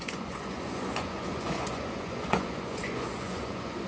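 Small cosmetic packaging being handled: a few light clicks and taps, with one sharper click about two and a half seconds in, over a steady background hum.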